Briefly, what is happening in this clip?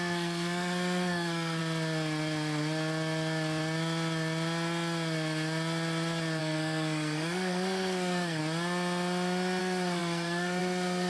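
Two-stroke chainsaw running at high throttle in an Alaskan-style chainsaw mill, ripping lengthwise through a log to cut a plank. The engine note holds steady.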